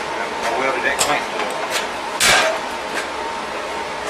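Metal tools and steel pieces being handled at a steel bench vise: light clinks and knocks, then one loud sharp clank about two and a half seconds in with a short metallic ring.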